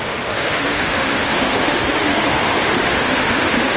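Small rocky creek running, a steady rush of water.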